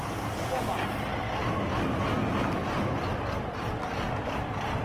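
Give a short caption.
Semi truck's diesel engine idling with a steady low hum, with voices in the background.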